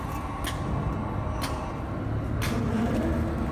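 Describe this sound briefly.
Horizontal orbital stretch wrapper running as it wraps a long package in stretch film.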